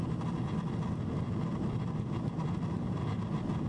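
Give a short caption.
Steady low roar inside the cabin of a Boeing 777-300ER in flight, climbing at about 28,500 ft: rushing airflow over the fuselage with the GE90-115B engines at climb thrust beneath it, and a faint steady tone in the noise.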